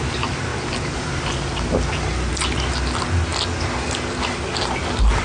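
Close-up mouth sounds of a person eating rice and fried food with his hands: chewing with scattered small wet clicks and crackles, and a dull low thump shortly before the end.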